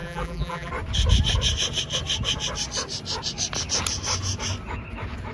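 A dog panting fast and evenly, about five breaths a second, for several seconds, with a dull thump about a second in.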